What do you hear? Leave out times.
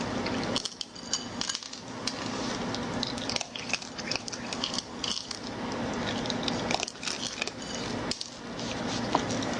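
A raccoon crunching dry pet kibble, with small clicks and clinks of a ceramic bowl, over a steady low hum.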